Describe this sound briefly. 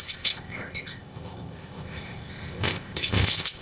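Male brown-throated sunbird (kolibri kelapa) singing.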